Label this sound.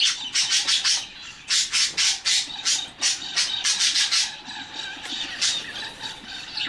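budgerigar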